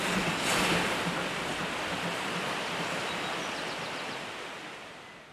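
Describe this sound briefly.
A steam locomotive running past.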